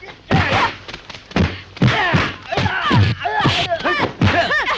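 Close-combat fight sounds: fighters' short shouts and grunts, one after another, with thuds of punches and kicks landing.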